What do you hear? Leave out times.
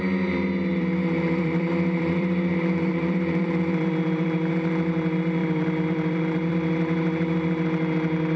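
Electric motors and propellers of a 3DR Iris quadcopter, heard from its onboard camera: a loud, steady multi-tone hum.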